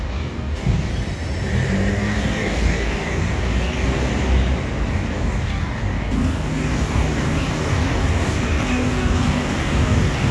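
City street traffic: motor vehicles driving by with a steady low rumble, engine hum and tyre hiss, one vehicle's hum standing out from about one and a half seconds in and another from just past the middle.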